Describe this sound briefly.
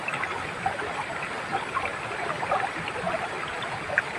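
Small waterfall splashing into a rocky pool and a shallow mountain stream running over rocks: a steady rush of water with many small splashes and babbling.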